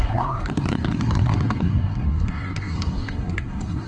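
Aerial fireworks shells bursting, with a low booming rumble and a dense crackle of many sharp pops that is strongest in the first two seconds and then eases off.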